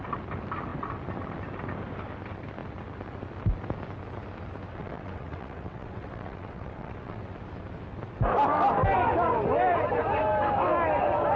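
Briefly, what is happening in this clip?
Steady hiss and crackle of an early 1930s optical film soundtrack, with two sharp low pops.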